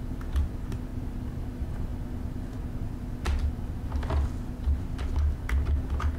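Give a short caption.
Computer keys being pressed: a couple of light clicks early.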